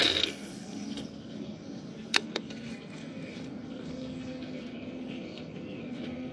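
A fishing rod cast whooshes out just after the start, then the spinning reel is wound in with a steady low hum. One sharp click comes about two seconds in.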